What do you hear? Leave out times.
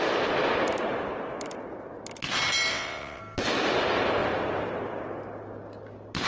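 A 19-shot, 500-gram consumer firework cake firing at a slow pace.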